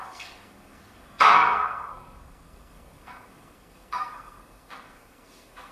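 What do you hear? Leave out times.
Clarinet sounding short, sharp percussive notes: about a dozen separate pops at irregular intervals, each ringing briefly in the room.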